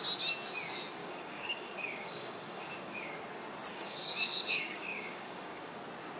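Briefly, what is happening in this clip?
Caged zebra finches calling.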